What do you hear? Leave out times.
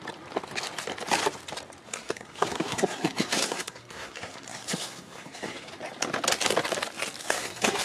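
Plastic wrapping on a 2021-22 O-Pee-Chee Platinum hockey blaster box and its card packs crinkling and tearing as they are opened by hand, in irregular bursts.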